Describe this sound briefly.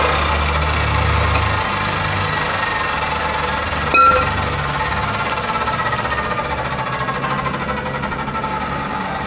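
A power tool running steadily and loudly, slowly fading over the stretch.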